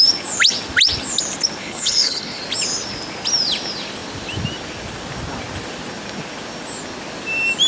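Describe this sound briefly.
Shepherd's whistle commands to a working sheepdog: many short, high notes, some falling sharply in pitch, others held and stepping up, given again and again.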